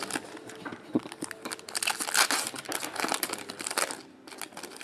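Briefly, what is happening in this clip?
Sealed trading-card box wrapping and foil card packs being torn open and crumpled by hand, crinkling in repeated bursts.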